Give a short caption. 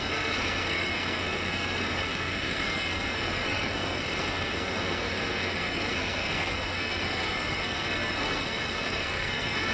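Slow Stick RC plane's electric motor and propeller running steadily at full throttle in a climb, heard through the onboard camera's microphone as a constant high whine over rushing wind noise.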